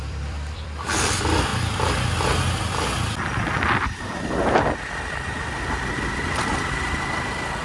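Motorcycle engine idling with a steady low hum, then about half a second in it gets louder as the bike pulls away and rides on. A thin steady high whine runs under it through the second half.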